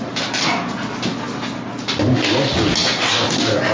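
A German shepherd and a black dog play-fighting: scuffling paws and bodies first, then from about halfway a louder run of dog whimpers and short vocal noises as they wrestle.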